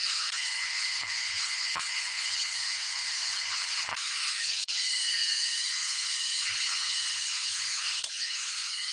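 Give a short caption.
A cordless electric hair trimmer buzzing steadily as it cuts beard and hair.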